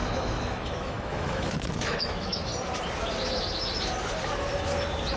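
A brief flurry of small cage birds' wings flapping about one and a half seconds in, with a few faint, short, high chirps a little later.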